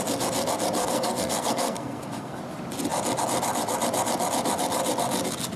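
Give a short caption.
A small hand brush scrubbing the small steel internal parts of a ratchet wrench, a rapid back-and-forth scratching that runs in long stretches broken by several short pauses.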